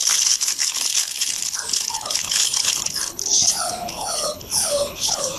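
Trading cards and foil booster-pack wrappers rustling and crinkling as they are handled. From about one and a half seconds in there are several faint, short falling whines.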